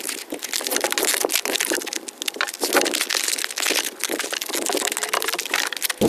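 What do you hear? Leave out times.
Gloved hands squeezing and pressing foam pipe insulation onto a pipe, close up: a dense run of crinkling and crackling.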